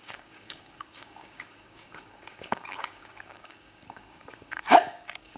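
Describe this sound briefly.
Close-miked chewing and wet mouth sounds of people eating soft fufu dough and soup by hand: many small irregular clicks and smacks.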